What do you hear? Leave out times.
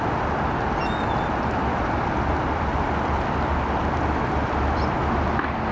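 Gulls calling now and then over a steady wash of city noise.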